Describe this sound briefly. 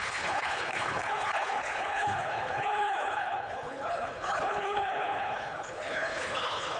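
Basketball game in a reverberant gymnasium: a ball dribbling on the hardwood court, sneakers squeaking, and players and spectators calling out.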